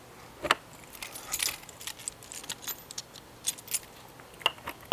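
A bunch of keys jingling in hand: scattered light metallic clinks throughout, with a sharper click about half a second in.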